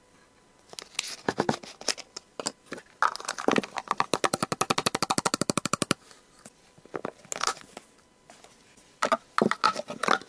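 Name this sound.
packaging rustle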